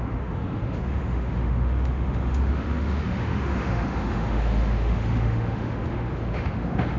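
Low, steady rumble of road traffic that swells twice as vehicles pass, with a few faint ticks from a cat licking wet food.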